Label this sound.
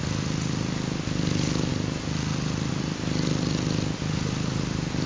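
cat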